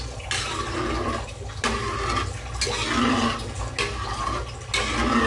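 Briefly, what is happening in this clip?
Escabeche sauce being poured into an aluminium wok.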